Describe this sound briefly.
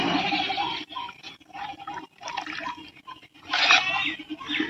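Goats bleating several times in short wavering calls, over the swish and slosh of a hand stirring water in a metal basin.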